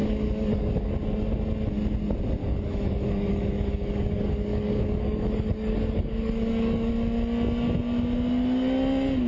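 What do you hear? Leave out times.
Sport motorcycle engine running at steady revs while riding, heard from a camera on the bike with wind rushing over the microphone.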